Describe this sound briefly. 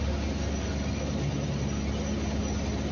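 Cessna 172S's four-cylinder Lycoming engine and propeller droning steadily in cruise flight, heard from inside the cabin.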